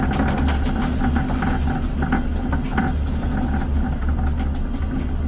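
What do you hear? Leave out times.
ČKD Tatra T6A5 tram running, heard from the driver's cab.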